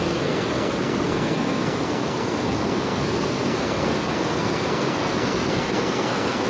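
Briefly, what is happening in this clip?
Nantahala River water running over rocks and shallow rapids, a steady rushing.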